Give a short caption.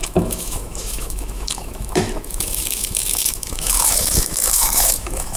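Close-miked eating of roasted laver (gim) wrapped around rice: mouth clicks, lip smacks, chewing and light crunching.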